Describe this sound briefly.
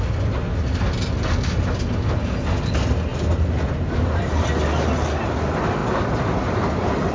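Amusement-park sky train running along its elevated track, heard from inside the open-sided carriage: a steady low rumble.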